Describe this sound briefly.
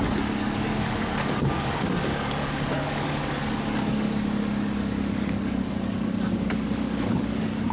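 Car engine idling steadily.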